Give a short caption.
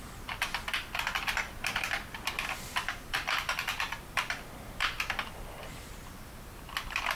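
Typing on a computer keyboard: runs of rapid key clicks in bursts, with short pauses between them.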